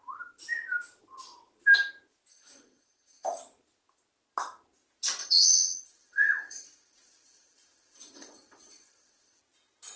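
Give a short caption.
African grey parrot whistling and chirping: a string of short calls and clicks with a few brief whistles that slide in pitch.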